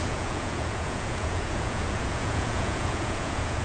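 Torrential rain pouring down steadily, a dense, even hiss.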